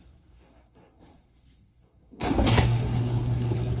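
A clothes dryer starting up on its no-heat fluff setting: after a couple of quiet seconds it comes on suddenly, and its motor and blower run steadily with a low hum.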